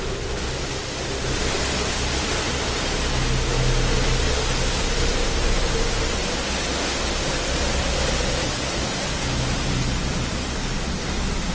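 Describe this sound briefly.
Waterfall rushing.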